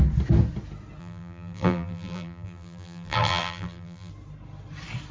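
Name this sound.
cutting board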